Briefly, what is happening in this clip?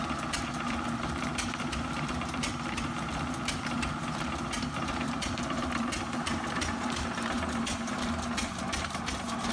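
6hp Fairbanks Morse single-cylinder stationary engine running under light load, driving a flat belt to a crosscut saw whose blade spins free.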